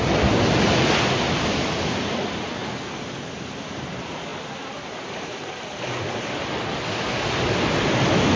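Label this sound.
ocean waves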